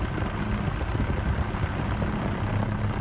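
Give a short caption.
Steady engine and rotor noise of a helicopter heard from on board: a constant low hum with a thin steady whine over it.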